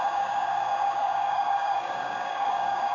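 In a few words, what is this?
RC truck motor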